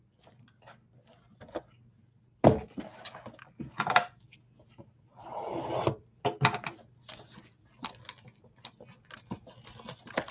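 Cardboard box of Donruss football cards being handled and opened: scattered clicks and knocks, a sharp knock about two and a half seconds in, and a short rasping scrape about five and a half seconds in.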